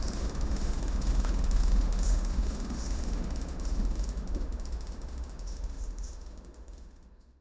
Givet, Pont de Meuse, a young fisherman under the bridge - un jeune pêcheur sous le pont